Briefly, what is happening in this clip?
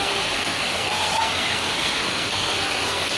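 Steady rain falling on a paved courtyard and wet ground, an even hiss.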